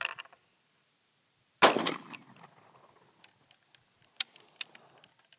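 A single rifle shot about two seconds in from a single-shot Trapdoor Springfield chambered in .30-40 Krag, sharp and then dying away. Near the end come a few small clicks as the breech is worked.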